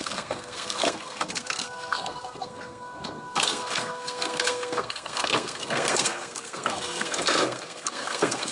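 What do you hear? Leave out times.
Hydraulic car baler pressing its lid down onto a car, with a steady hum and whine from the machine. Irregular sharp cracks and creaks come from the car body crumpling under the press.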